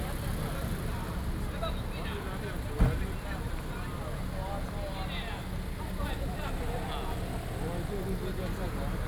隆山路, 三芝區茂長里 - Walking through the traditional fair parade
Walking through the traditional fair parade, Traffic Sound
Binaural recordings, Sony PCM D50